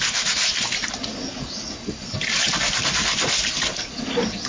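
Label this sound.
rice washing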